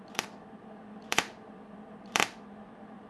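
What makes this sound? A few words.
welder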